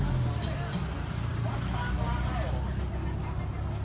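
An engine running steadily at idle, a low even hum, with people talking indistinctly in the background.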